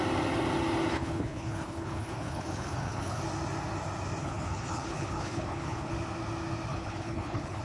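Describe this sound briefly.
Claas Lexion 660 combine harvester running while harvesting: a steady engine and threshing drone with a constant hum.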